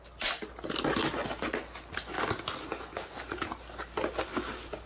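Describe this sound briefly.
Hands unboxing packaging: a taped cardboard parcel is cut with a utility knife and torn open, with cardboard and plastic packaging rustling and crinkling in irregular bursts.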